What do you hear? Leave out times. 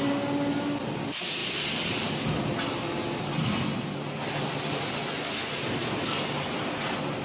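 Forging-shop press machinery running.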